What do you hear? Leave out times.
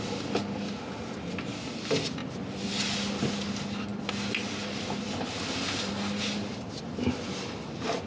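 Scattered light metallic clinks and scrapes of hand tools and fittings being handled, over a steady low hum.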